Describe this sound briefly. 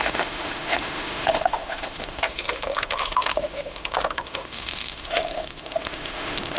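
A thick liquid poured from one metal pot into another.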